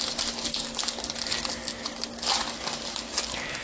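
Foil wrapper of a 2014-15 Panini Totally Certified basketball card pack crinkling and crackling as fingers tear it open along the top seam, with a louder crackle about two and a half seconds in.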